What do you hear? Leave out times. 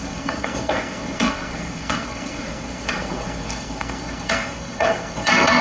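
A spoon stirring tomato sauce in a pot, with scattered light clicks and taps of the spoon against the pot.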